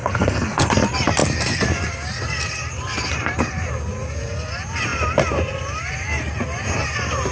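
Electric motor whine of an RC rock crawler's 1600kv brushless outrunner, its pitch gliding up and down with the throttle as the truck crawls over river cobbles. Sharp clicks and knocks of the tires and chassis against the rocks come through a few times.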